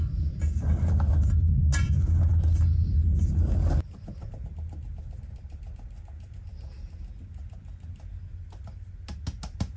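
A silicone spatula scrapes cake batter around a stainless steel bowl over a low rumble, cut off suddenly about three and a half seconds in. Then a fine mesh sieve is shaken over the bowl to sift flour, making rapid light ticking, with a few sharper taps of the sieve near the end.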